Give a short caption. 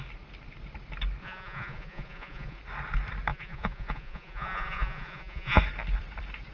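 Mountain bike rolling over a dirt and gravel road: tyres crunching and the bike rattling in uneven bursts over a low rumble.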